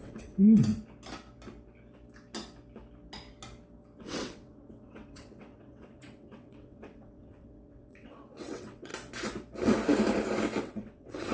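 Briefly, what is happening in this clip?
Eating sounds: chopsticks and a metal spoon clicking against a ceramic bowl.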